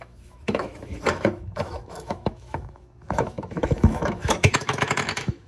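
Handling noise as a phone is fiddled with and propped up against things: a run of knocks, taps and rubbing of hard objects, densest in the second half.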